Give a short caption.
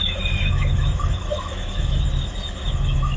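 Outdoor night ambience: a steady low rumble that swells and dips, with faint scattered chirps of crickets or other insects above it.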